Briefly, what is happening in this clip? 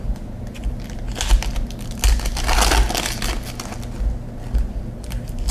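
Foil wrappers of Topps Chrome baseball card packs being torn open and crinkled by hand, with the cards slid out and handled.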